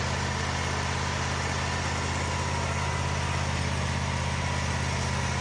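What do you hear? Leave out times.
Engine of a 2012 Exmark Turf Tracer walk-behind commercial mower idling steadily, a low even hum.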